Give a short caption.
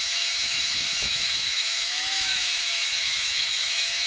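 A bench grinder's wire wheel brushes rust off a steel bicycle-pump barrel.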